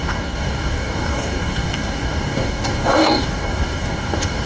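Steady low outdoor noise of wind and water around a small aluminum boat while a hooked bass is played on a spinning rod, with one short, louder sound about three seconds in.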